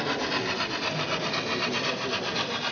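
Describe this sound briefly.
Model freight train hauled by a steam locomotive running along the layout track: a steady rasping running noise with a fast, even ticking all through.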